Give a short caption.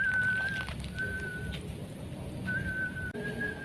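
A man whistling a tune through his lips.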